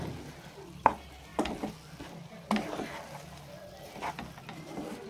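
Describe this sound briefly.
Wooden spatula stirring and turning fried rice in a nonstick pan, with irregular scrapes and taps of the spatula against the pan over a faint sizzle from the frying.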